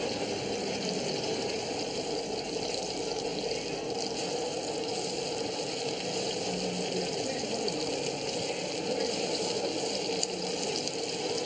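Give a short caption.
Handheld gas blowtorch hissing steadily as it flames a pork-belly roll on a flat griddle, with the meat sizzling underneath.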